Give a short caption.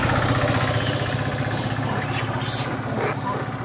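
Outdoor mix of people's voices over a vehicle engine running nearby.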